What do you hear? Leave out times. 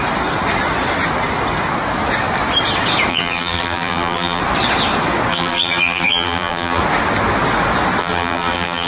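Small birds chirping again and again in short, irregular calls over a steady background hiss of outdoor noise.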